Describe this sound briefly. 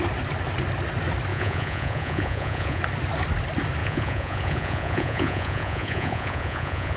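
A boat under way: a steady low engine drone, with water splashing and lapping against the hull in many small irregular splashes.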